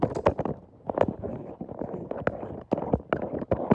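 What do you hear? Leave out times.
Close handling noise: rubbing and rustling with many sharp knocks and clicks, from the hand-held phone and the knit sleeve against it.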